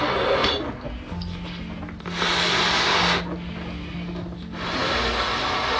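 Latex balloon being blown up by mouth: three long puffs of breath forced into it, each about a second, with quieter pauses between.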